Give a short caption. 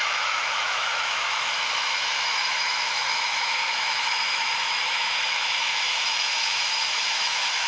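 Eurofighter Typhoon jets' twin EJ200 turbofan engines running at low power as they taxi, a steady loud whine with high tones over a constant rush.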